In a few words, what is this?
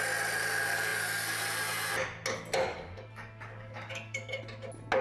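angle grinder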